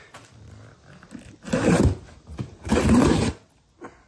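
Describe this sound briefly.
Cardboard boxes and plastic packaging rustling as a supercharger kit is unboxed.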